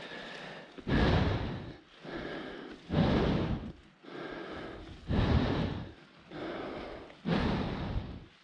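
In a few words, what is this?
breathing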